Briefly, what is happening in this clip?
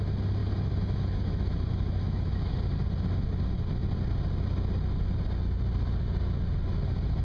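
Zenith STOL CH 750 light aircraft's piston engine and propeller running steadily, heard inside the cockpit as a constant low drone.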